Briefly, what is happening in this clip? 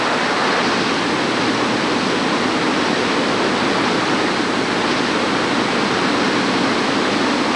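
Fast-flowing floodwater rushing through a flooded wash, a steady, unbroken noise.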